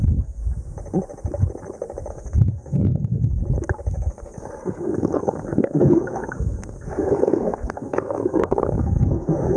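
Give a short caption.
Muffled underwater rumbling and gurgling with irregular knocks and bumps: water moving around a camera held underwater, and the camera being handled.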